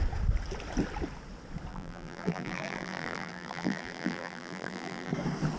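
Plastic sit-in kayak dragged by its bow up a wet, muddy shore: a scraping hull with scattered light knocks, and water lapping at the bank.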